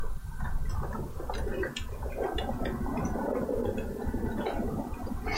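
A scatter of faint, light clicks at irregular intervals, over a dozen in a few seconds.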